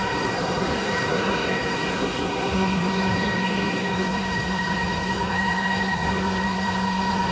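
CO2 laser cutter running while it cuts: a steady machine hum of its fans and motors, with several steady tones over it. A low hum grows stronger about two and a half seconds in.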